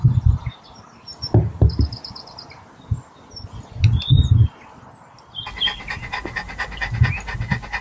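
Golden retriever panting quickly in the last few seconds, preceded by a few short, low, muffled bumps, the loudest at the start. Birds chirp briefly.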